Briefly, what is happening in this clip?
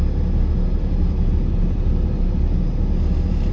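Cummins ISM diesel engine of a 2000 Gillig Phantom transit bus idling steadily at a low, even rumble, heard from inside the bus cabin.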